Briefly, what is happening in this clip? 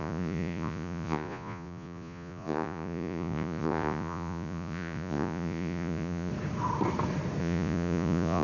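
Tennis racquets striking the ball back and forth in a long baseline rally on clay.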